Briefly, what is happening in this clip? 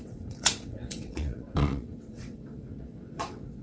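Kitchen scissors snipping through a crappie fillet.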